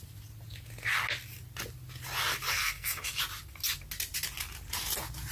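Paper pages of a paperback picture book being turned by hand: rustling and crinkling in a series of short bursts, after a single sharp tap about a second in.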